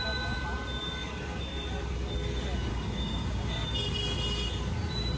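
Steady road and engine noise from riding pillion on a motorbike taxi through city traffic, with wind rumbling on the microphone and short horn toots from the traffic around.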